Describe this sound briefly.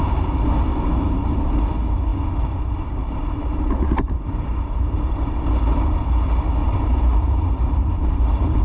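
Motorcycle engine and road noise while riding.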